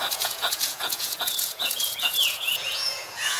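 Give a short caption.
Garlic cloves being crushed on a flat stone grinding slab (shil-pata).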